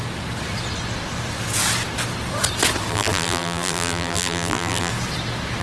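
Tennis ball impacts: one sharp pop about three seconds in, with a few lighter knocks around it, over a steady low hum.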